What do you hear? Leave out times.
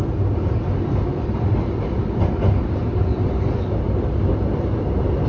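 Osaka Metro 24 series subway train running, heard from inside the car: the whine of its Hitachi IGBT VVVF inverter and traction motors falls slowly in pitch as the train slows under braking, over a steady rumble of wheels on rail.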